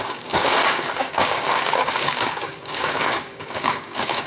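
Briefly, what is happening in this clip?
Aluminium foil crinkling and crackling in irregular bursts as it is pressed and crimped around the rim of a bowl.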